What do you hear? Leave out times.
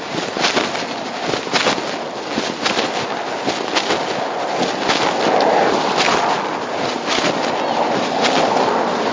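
Pocket fabric rubbing and scraping against a phone's microphone while the wearer walks, a dense, irregular run of crackles and scratches.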